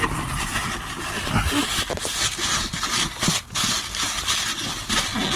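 Plastic bag crinkling and paper towel rubbing under gloved hands as spilled diesel is wiped up, with irregular rustles and a few small clicks and knocks.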